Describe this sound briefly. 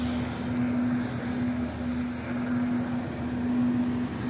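US Navy LCAC assault hovercraft running on the beach: its gas turbines and ducted propellers keep up a loud, steady roar with a constant droning note.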